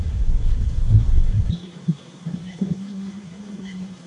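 Wind buffeting the microphone makes a loud, low, rough rumble that cuts off abruptly just under two seconds in. A faint steady hum and a few small clicks remain.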